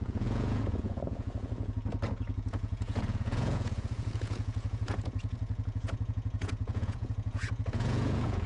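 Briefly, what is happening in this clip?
Honda 420 ATV's single-cylinder four-stroke engine running steadily while the quad is ridden over a leaf-covered forest trail.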